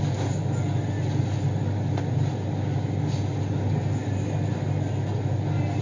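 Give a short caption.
A steady low machine hum, even in level throughout.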